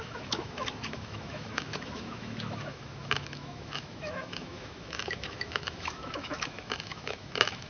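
People chewing and smacking their lips on roasted field-mouse meat, with many scattered sharp clicks from wet mouth sounds and tearing of the meat.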